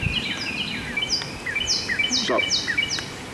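Songbirds chirping and singing, several overlapping calls, with a run of four quick high notes about half a second apart, each sliding downward in pitch, in the second half.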